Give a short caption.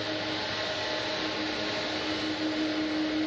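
Jet airliner engines running: a steady rush with a few held whining tones, holding level and pitch throughout.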